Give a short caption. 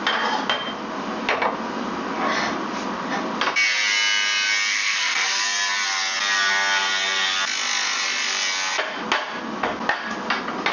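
Rusty steel tube frame being worked: metal clanking.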